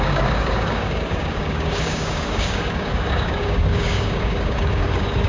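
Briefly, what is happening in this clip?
Two thumps.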